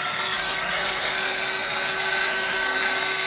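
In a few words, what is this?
drill press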